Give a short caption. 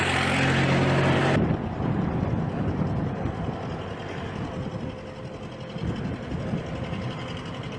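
Road traffic with heavy vehicle engines running steadily.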